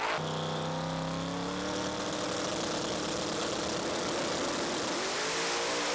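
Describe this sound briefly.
A 4,000-horsepower drag-racing Corvette's engine revving in repeated rising and falling sweeps.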